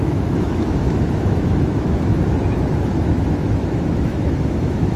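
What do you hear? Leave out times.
Rough sea surf breaking on a sandy beach: a steady roar, heaviest in a low rumble.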